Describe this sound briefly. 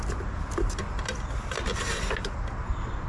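Garden feeder sounds.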